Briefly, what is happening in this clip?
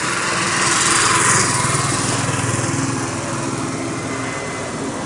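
Jet engines of an Airbus A320-family airliner on its landing approach passing overhead.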